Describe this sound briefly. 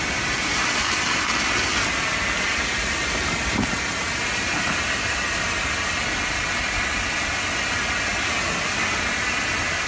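Charged 1.5-inch wildland fire hose spraying water from its nozzle: a steady hiss of rushing water, with a couple of light knocks.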